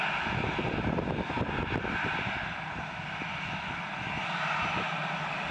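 Airbus A319's twin jet engines running steadily at taxi power as the airliner rolls along the taxiway: an even, loud rushing hum.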